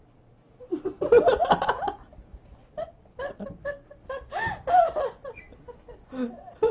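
People laughing and giggling in short bursts, starting about a second in.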